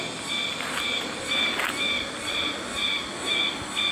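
Forest insects calling: a high-pitched trill that pulses steadily about twice a second, over faint rustling.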